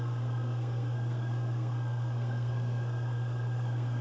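Steady low hum with an even hiss, unchanging and without any distinct knock or click: room tone.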